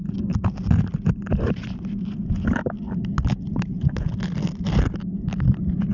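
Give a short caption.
Underwater sound picked up by a submerged camera: a steady low hum with many irregular clicks and short scrapes over it.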